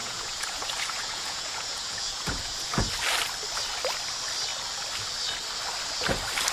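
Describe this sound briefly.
Kayak moving down a riffled river: water rushing steadily along the plastic hull, with frequent short splashes and knocks, a few of them louder.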